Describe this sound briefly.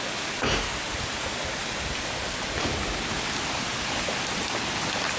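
Heavy thunderstorm rain pouring down steadily with an even hiss.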